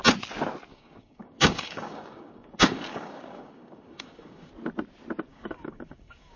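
Three shotgun shots, a little over a second apart, each with a short ringing tail, fired from a kayak. Smaller knocks and splashes follow near the end.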